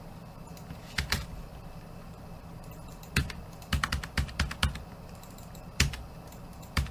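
Computer keyboard being typed on: irregular short runs of key clicks, the busiest about halfway through.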